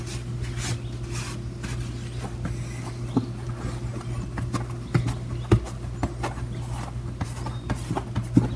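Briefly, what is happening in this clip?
Hands turning and handling a rubber basketball, with irregular taps and scuffs of fingers on its pebbled surface, over a steady low hum.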